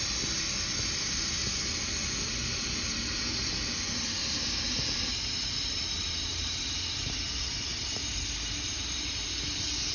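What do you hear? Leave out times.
Helium from a tank's balloon inflator valve rushing into a balloon: a steady hiss.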